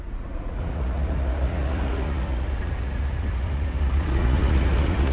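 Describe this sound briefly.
An SUV driving past.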